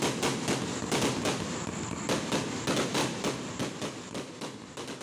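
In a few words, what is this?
fireworks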